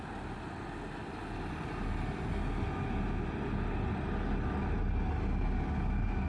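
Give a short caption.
Heavy diesel engines of road-building machines (motor grader, road rollers, dump truck) running steadily under load.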